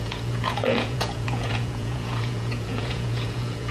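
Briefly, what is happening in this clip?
Close-miked chewing of caramelized banana cue (deep-fried saba banana with brown sugar).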